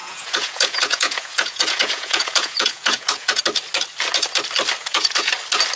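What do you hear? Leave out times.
Hoes chopping and scraping into a hard clay earth wall, loose soil crackling and trickling down: dense runs of gritty scrapes and clicks.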